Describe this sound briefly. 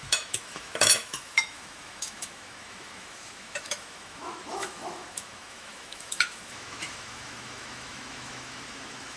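Cutlery and dishes clinking: scattered sharp clinks of utensils against plates and pots.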